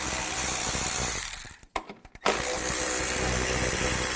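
Small handheld power driver with a 10 mm socket spinning out the tail light housing's screws in two runs. The first run stops just under two seconds in, and after a short pause the second starts and carries on.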